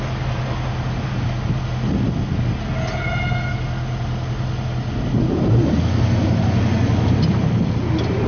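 Low, steady engine hum that gets louder and drops in pitch about five seconds in, with a brief higher tone around two and a half seconds in.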